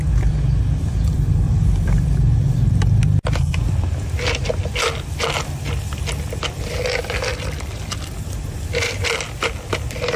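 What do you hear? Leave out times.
A small plastic spoon scooping dried shrimp from a plastic jar and tapping them into a pot of water.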